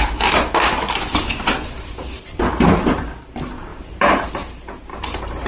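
Cardboard packaging and a plastic toy car being handled on a hard floor: a string of knocks, scrapes and rustles, the sharpest right at the start and about three and a half seconds in.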